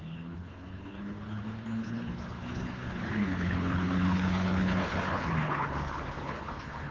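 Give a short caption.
A car driving past on the street.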